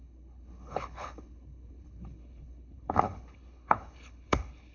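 A chef's knife cutting raw lamb into chunks on a wooden cutting board. The blade knocks on the board a few separate times: once about a second in, then in a quick cluster around three seconds in, and twice more toward the end, the last knock the sharpest.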